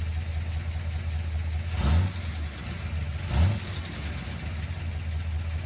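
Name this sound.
truck engine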